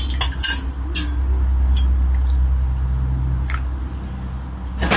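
Boiled water poured in a steady stream into a glass of tomato paste, after a few light clicks of handling; a loud knock near the end.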